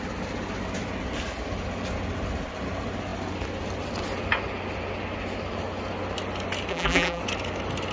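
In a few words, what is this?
knocks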